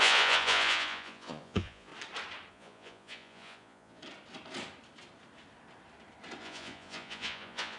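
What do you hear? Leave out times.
Tyvek housewrap rustling and crinkling in irregular bursts as the cut flaps are folded back into a window rough opening and taped down.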